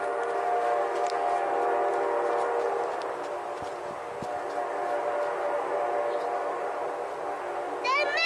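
Amtrak B32-8WH locomotive's air horn sounding a long, steady chord. It eases slightly about three and a half seconds in and fades out about seven and a half seconds in. Near the end, a high-pitched voice calls out in short wavering bursts.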